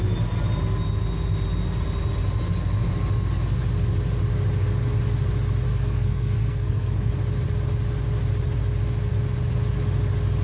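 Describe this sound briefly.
EMD SD40-2 diesel-electric locomotive running under way, its 16-cylinder turbocharged two-stroke diesel giving a steady deep rumble.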